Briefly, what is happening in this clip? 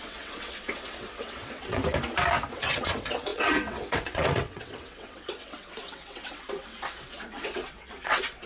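Water running at a stainless-steel kitchen sink.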